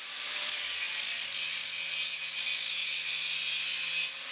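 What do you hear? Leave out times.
Angle grinder grinding steel angle iron: a continuous harsh grinding hiss over the motor's steady whine. The motor pitch sags and recovers as the disc is pressed into the metal, and the sound dips briefly several times when it is eased off the work.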